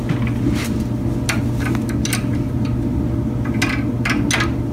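Scattered light metallic clicks of a hex-key driver and wrench working a rocker arm's adjusting screw and lock nut while setting valve clearance on a VW air-cooled engine, over a steady low hum.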